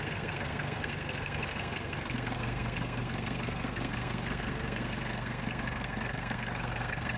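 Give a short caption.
Mitsubishi 4D56 four-cylinder turbodiesel engine idling steadily.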